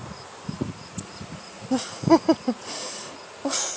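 Insects chirping in a steady high pulse, about three chirps a second. Soft low thumps in the first second and a half, a short burst of voice-like laughing about two seconds in, and two short hisses near the end.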